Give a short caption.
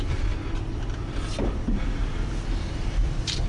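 Rummaging through junk inside a metal dumpster: scattered knocks, clatters and rustling as debris is shifted and a copper pipe is pulled out, over a steady low hum.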